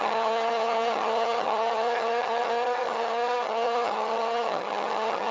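Electric mixer grinder (mixie) grinding a wet masala paste with a little water. Its motor gives a steady hum and a whine whose pitch wavers slightly as the load shifts. It is switched off near the end.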